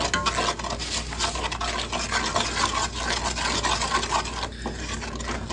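A spoon stirring a thick, sticky peanut butter mixture around a large non-stick pot, with repeated uneven scraping strokes.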